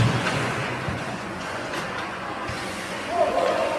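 Ice hockey rink game noise: a single loud thud with a low ringing just after the start, then the steady din of the arena, with a shout about three seconds in.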